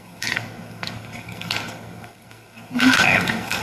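A foil MRE drink-mix packet being tapped and shaken out over a ceramic mug, making light clicks and rustles, then a louder run of spoon clinks and scraping inside the mug about three seconds in.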